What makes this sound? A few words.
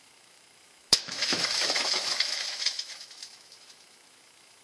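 rifle shot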